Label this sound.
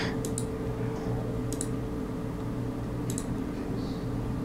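computer mouse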